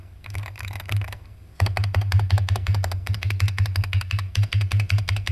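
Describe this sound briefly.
Typing on a Wooting 60HE keyboard with magnetic Lekker switches, in stock form: runs of keystrokes broken by short pauses.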